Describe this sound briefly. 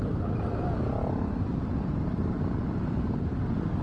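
Several motorcycle engines running at low revs in a tightly packed group, a steady low rumble.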